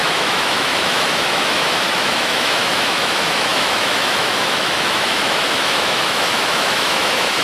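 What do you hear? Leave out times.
River in violent flood rushing through a rocky gorge: a loud, steady roar of churning white water.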